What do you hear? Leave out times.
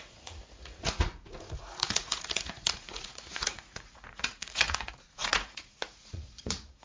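Clear plastic shrink wrap crinkling and tearing as it is pulled off a phone box.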